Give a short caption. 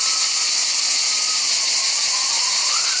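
Brushless mini-quad drone's 1104 motors and propellers whining in flight over a steady high hiss.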